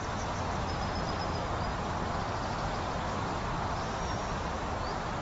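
Steady rushing of river water, with a few faint, high bird chirps about half a second in and again about three and a half to four and a half seconds in.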